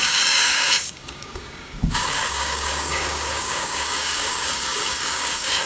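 Airbrush spraying thinned enamel paint: a steady hiss of air that cuts off about a second in, comes back a second later with a click, and stops again near the end as the trigger is released.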